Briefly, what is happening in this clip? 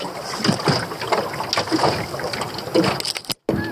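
Irregular clicks and knocks of a freshly caught small walleye and fishing tackle being handled in a boat.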